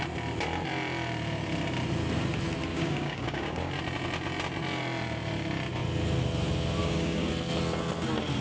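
Several motorcycle engines running and revving together at close range, one rising in pitch about seven and a half seconds in.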